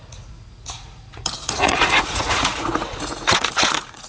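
Loose gravel crunching under a player shifting and moving, then two sharp clicks about a third of a second apart near the end.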